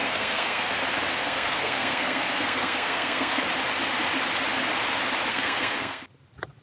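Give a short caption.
Small mountain stream cascading over rock steps in a gully.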